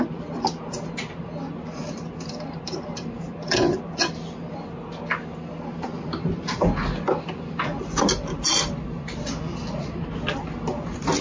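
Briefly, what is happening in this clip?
Small metallic clicks and ticks of a screwdriver backing screws out of a lever lock's back plate.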